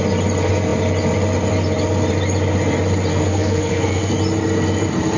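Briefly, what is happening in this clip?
Komatsu PC200 excavator's diesel engine running loudly and steadily through an open 'brong' exhaust with no muffler.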